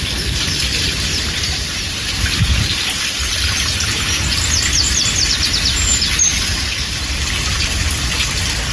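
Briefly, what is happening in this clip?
Light trickling water with wind rumbling on the microphone.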